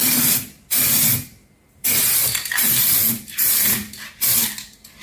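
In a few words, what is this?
spray paint can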